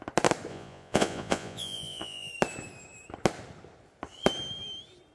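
New Year's fireworks and firecrackers going off in scattered sharp bangs. A high whistle falls slightly in pitch about two seconds in, and a second, steady whistle comes near the end.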